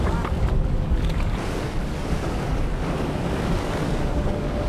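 Surf breaking, with strong wind buffeting the microphone in a loud, steady rush.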